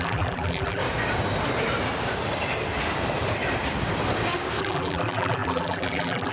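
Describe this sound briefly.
Double-stack intermodal container well cars of a freight train rolling past, steel wheels running over the rails in a steady, loud rolling clatter.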